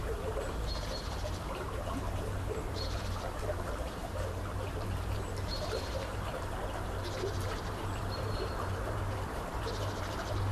Ein Tag an meinem Fenster - 2020-03-23
23.03.2020
Die Bundesregierung erlässt eine Verordnung über vorübergehende - zunächst bis 19.04.2020 - geltende Ausgangsbeschränkungen zur Eindämmung der Verbreitung des neuartigen Coronavirus SARS-CoV-2 in Berlin.
Das Klangumfeld wird sich ändern, gewaltig.
Dies ist ein Versuch einer Dokumentation...
Tag 1
heima®t - eine klangreise durch das stauferland, helfensteiner land und die region alb-donau